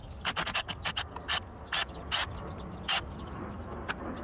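A hand ratchet clicking as it loosens the pump-head bolts: a quick run of clicks about half a second in, then single clicks about every half second.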